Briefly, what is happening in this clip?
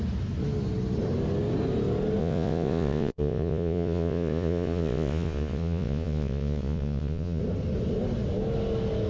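Motorcycle engine heard from on board while riding, over wind rush.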